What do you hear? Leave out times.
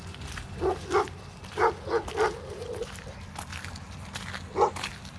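Several dogs barking and yipping in short, scattered calls as they chase and wrestle each other in play.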